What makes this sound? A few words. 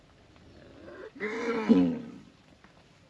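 cow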